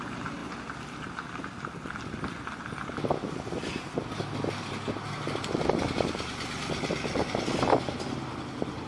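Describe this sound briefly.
Heavy fire trucks' engines running as the trucks pull in at low speed.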